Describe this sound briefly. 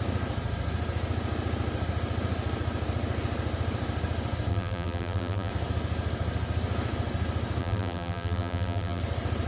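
Motor scooter's engine idling steadily, a low, even hum that holds the same pitch and level throughout with no revving.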